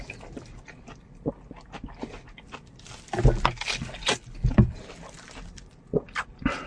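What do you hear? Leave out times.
Close-miked eating sounds: long loud slurps of sour and spicy noodles and their broth, with wet smacks and clicks between them.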